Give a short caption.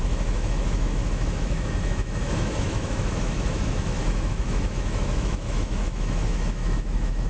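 Helicopter cabin noise.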